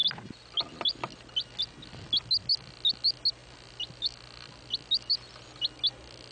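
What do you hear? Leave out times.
Domestic chick a few weeks old peeping: many short, high peeps in quick runs.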